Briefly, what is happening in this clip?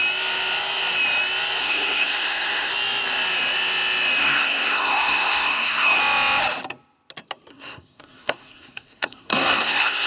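An electric motor whining.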